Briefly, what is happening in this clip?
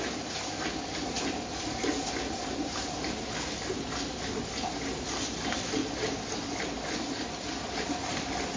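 Cow being milked by hand into a steel bucket: repeated squirts of milk hitting the pail, over a steady hum.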